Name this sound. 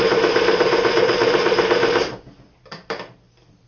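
sewing machine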